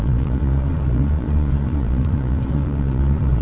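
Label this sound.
engine rumble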